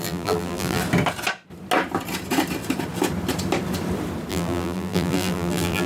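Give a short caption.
Cordless drill driving 1 5/8-inch star-head deck screws into plywood framing.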